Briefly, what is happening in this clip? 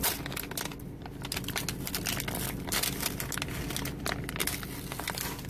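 Clear plastic salad packaging crinkling and crackling as the lid, cups and a plastic bag of tortilla strips are handled and opened.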